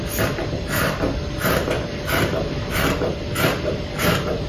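Fabric scissors snipping through knit fabric in a steady run of cuts, about three snips every two seconds.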